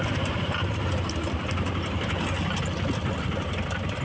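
Auto-rickshaw's small engine running steadily with a fast, even low pulse, heard from inside the open passenger cabin.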